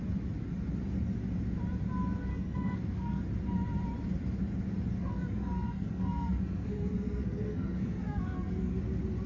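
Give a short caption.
Steady low rumble of an airliner's engines and cabin, heard from inside the cabin as the plane taxis on the ground.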